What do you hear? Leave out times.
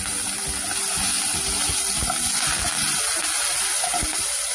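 Chopped red onion, curry leaves and green chili hitting hot oil and tempered mustard seeds in a stainless steel pan.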